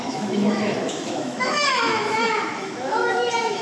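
Visitors' voices, including children's, echoing in a large indoor viewing hall. A child's high voice calls out and falls in pitch about two seconds in, and other voices follow.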